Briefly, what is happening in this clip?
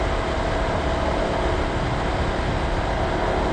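Steady road traffic noise from motor vehicles.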